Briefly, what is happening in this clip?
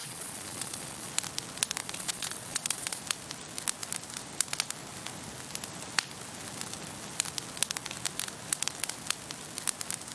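Fire crackling in a fireplace: frequent irregular sharp pops and snaps over a steady low rushing hiss of the flames.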